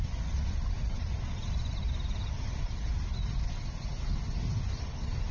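Outdoor field ambience: a low, fluctuating rumble with faint, rapid insect chirping high above it and a brief fast ticking trill about two seconds in.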